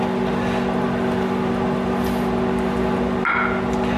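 Microwave oven running with a steady hum. A brief sharp sound comes about three and a half seconds in.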